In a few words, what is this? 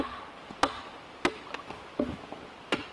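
wood chopping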